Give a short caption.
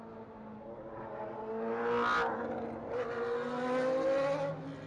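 Motorcycle engines running and repeatedly revving hard as they accelerate, the pitch climbing in several loud surges.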